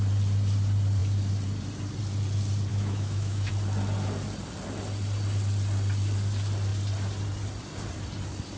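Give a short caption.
Garden hose spray nozzle washing water over freshly sawn sycamore slabs, a steady hiss of spray hitting wet wood.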